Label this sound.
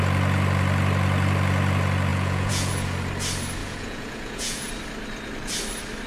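truck engine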